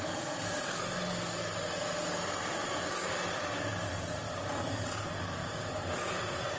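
Steady engine noise from Harley-Davidson motorcycles running nearby.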